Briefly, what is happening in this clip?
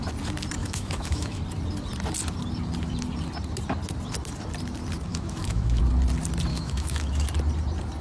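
Irregular light clicks and rustles of dry, yellowing leaves being plucked and stripped by hand from a ta-ko (Thai persimmon) bonsai; the leaves come away with almost no force. A few low bumps come in between.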